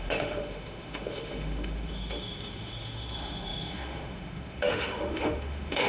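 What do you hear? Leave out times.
Whole boiled eggs sizzling as they shallow-fry in hot oil in a pan.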